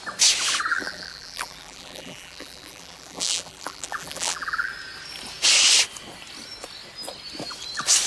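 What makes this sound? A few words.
animal call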